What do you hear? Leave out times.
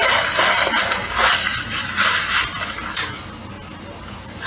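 Close-up eating sounds.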